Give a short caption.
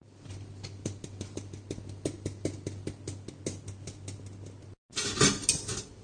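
Kitchen handling noises in several short takes.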